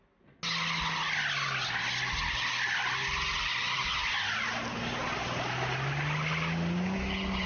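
Chrysler 300 sedan stuck in snow, its engine revving up and down while the drive wheels spin without grip, under a loud rushing hiss. It starts suddenly about half a second in.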